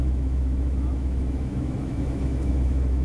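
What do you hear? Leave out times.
Boeing 757-300 cabin noise while climbing after takeoff.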